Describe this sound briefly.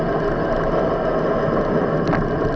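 Bicycle riding over a brick-paver sidewalk.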